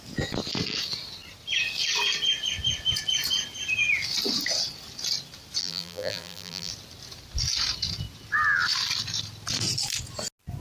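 Dry twigs and sticks crunching and snapping as they are handled and pushed into a wood fire under a cooking pot. A bird trills in the background, and a crow caws about eight and a half seconds in.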